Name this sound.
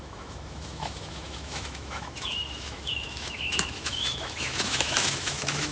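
undergrowth rustling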